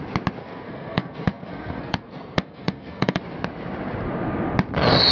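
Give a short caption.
Fireworks display going off: a steady run of sharp bangs and pops throughout.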